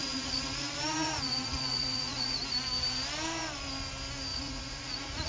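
Mini tricopter's electric motors and propellers buzzing steadily in a hover, the pitch rising briefly twice, about half a second in and again about three seconds in, as the motors speed up.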